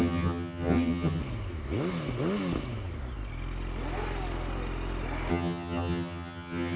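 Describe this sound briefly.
Motorcycle engine idling.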